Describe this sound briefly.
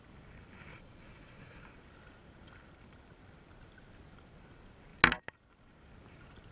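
Steady wind and lapping water at the shoreline.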